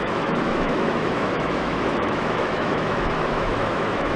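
Steady rushing background noise with a faint low hum underneath, level and unchanging: room noise picked up by the microphone.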